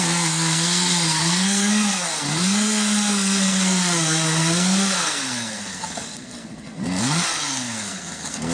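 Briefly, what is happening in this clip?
Chainsaw running at full throttle, its note sagging and climbing again and again as it cuts into a tree trunk.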